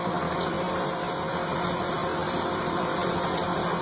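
Steady room noise: an even hiss with a faint low hum underneath, unchanging throughout, with no voices.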